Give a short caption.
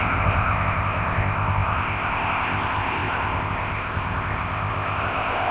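Street traffic: a steady low engine rumble with road noise as vehicles, among them a fire rescue truck, pass along the road.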